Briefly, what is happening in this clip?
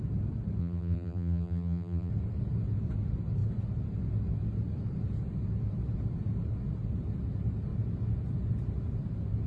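Airliner cabin noise in flight: the steady low rumble of the jet engines and the airflow over the fuselage, heard from a window seat, unchanging throughout.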